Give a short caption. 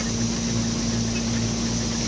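Steady drone of a John Deere tractor engine driving a Punni thresher at working speed, with a steady high hiss as threshed paddy grain pours into a steel trailer.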